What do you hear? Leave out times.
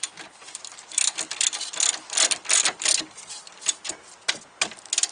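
Ratchet wrench clicking in runs of quick strokes while tightening brake caliper bracket bolts.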